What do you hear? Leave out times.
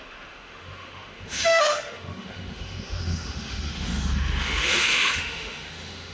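Street traffic: a motor vehicle passes close by.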